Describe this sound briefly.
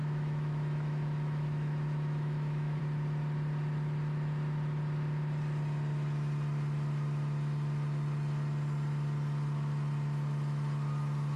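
Circular sawmill running: the large head saw spins under power while the carriage feeds a poplar log through it. A loud, steady mechanical hum that shifts slightly in tone a few times.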